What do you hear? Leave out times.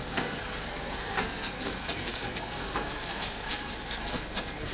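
Automatic coil winding machine with auto loader running: a steady mechanical hum and hiss with frequent sharp clicks and clacks from its moving parts.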